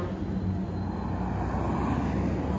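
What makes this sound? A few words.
vehicle horn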